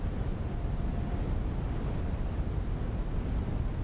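Steady low rumbling background noise, like wind or air buffeting the microphone, with no distinct events.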